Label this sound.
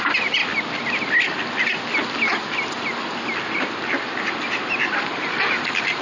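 duck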